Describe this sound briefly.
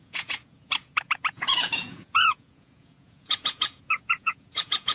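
Common moorhen calling: short, sharp notes repeated in quick runs of several.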